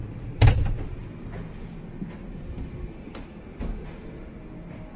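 Metal lever handle and latch of a train coach's interior door clunking as the door is worked: one loud knock with a low thud just under a second in, then a few faint clicks.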